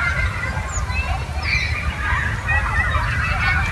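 Scattered bird calls, goose-like honks and chatter, over a steady low wind rumble on the microphone.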